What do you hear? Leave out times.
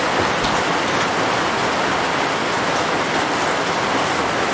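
Steady, even hiss, with a few faint light clicks scattered through it.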